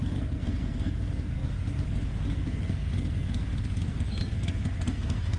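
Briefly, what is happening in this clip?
Harley-Davidson Road King's Milwaukee-Eight 107 V-twin engine running steadily at low revs as the bike rolls slowly at walking pace.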